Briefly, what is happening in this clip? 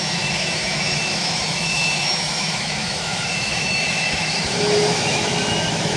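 Boeing 767-300 jet engines running on the ground with a steady whine.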